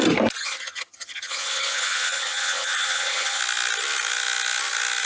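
Home embroidery machine running, sewing a placement stitch outline: a faint, steady running sound of the needle mechanism that sets in about one and a half seconds in, after a brief louder noise at the start.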